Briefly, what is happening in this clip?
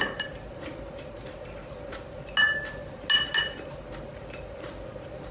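A metal spoon clinks against a glass bowl as sauce is scooped from it.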